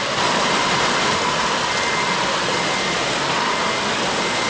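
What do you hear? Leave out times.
Steady engine sound from RC model trucks over the din of a busy hall.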